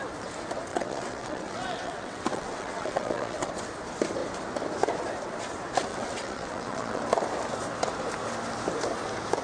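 Soft tennis rally: a soft rubber ball struck by rackets, sharp pocks about every second or so at uneven intervals, over a background of voices.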